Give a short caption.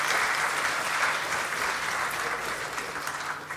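Audience applauding.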